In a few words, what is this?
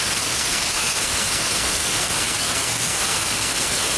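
sizzling burger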